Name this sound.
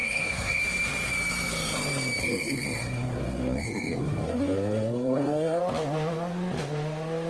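rally car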